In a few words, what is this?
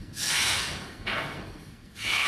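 sound installation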